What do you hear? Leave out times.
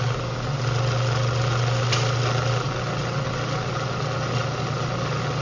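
Old countertop blender's motor running steadily, puréeing peppers, onions, cilantro and garlic into sofrito.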